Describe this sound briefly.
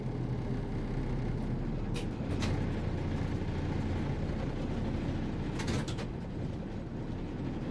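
ZiU-682G trolleybus under way: a steady rumble with an electric hum from the traction motor that shifts in pitch a few times as the speed changes, and several sharp clicks and knocks along the way.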